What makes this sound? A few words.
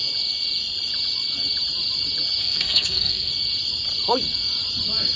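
insects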